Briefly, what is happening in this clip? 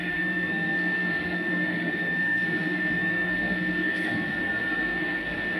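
Electric screw-column lifting jacks running as they raise a railway passenger coach: a steady high motor-and-gear whine over a low hum.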